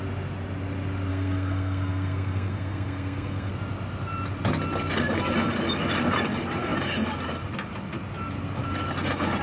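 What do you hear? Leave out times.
Excavator's diesel engine running steadily.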